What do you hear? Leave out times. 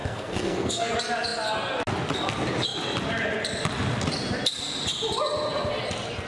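Live court sound of an indoor basketball game: players' voices calling out over repeated ball bounces, echoing in a large gym hall.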